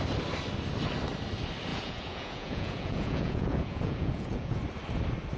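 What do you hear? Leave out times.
Twin-engine Airbus A330 jet airliner on final approach passing low overhead, its engines giving a high whine that bends slowly in pitch over a low rumble.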